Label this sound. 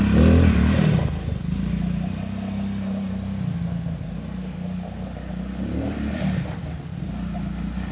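ATV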